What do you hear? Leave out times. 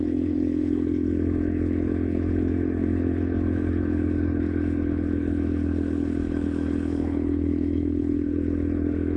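Yamaha TW200's air-cooled single-cylinder four-stroke engine running while the bike rides along at a steady road speed. The engine note holds an even pitch, with no revving up or down.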